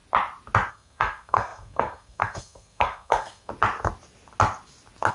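Bubbles of a silicone dinosaur-shaped pop-it fidget toy pressed in one after another by fingers, a steady run of short pops about two or three a second. The pops are not very loud, as is typical of the cheaper market-bought pop-its.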